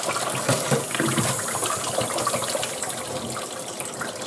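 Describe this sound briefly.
Cold tap water running and splashing over the lid of a Soffritto stovetop pressure cooker in a sink, the cold-water method of cooling it down to release the pressure after cooking.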